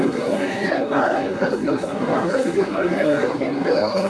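A congregation praying aloud all at once: many voices overlapping in a steady babble of spoken prayer, with no single voice standing out.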